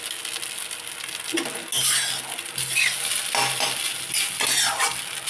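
A metal spatula stirring and scraping fried rice around a metal kadhai, with sharp clinks where the spatula strikes the pan. The strokes come irregularly from about a second in, with several clinks near the end.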